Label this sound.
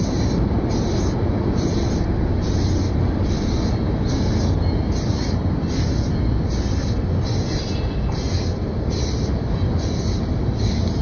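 spray can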